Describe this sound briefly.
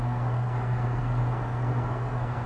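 Opel Speedster Turbo's mid-mounted turbocharged four-cylinder engine pulling at steady revs, with tyre and road noise, heard from behind the seats of the open car.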